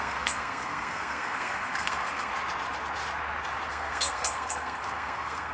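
A wheel brush scrubbing a foam-covered alloy wheel: a steady swishing hiss, broken by a few short, sharp squeaks and clicks as the brush rubs against the rim and spokes, several of them close together about two-thirds of the way in.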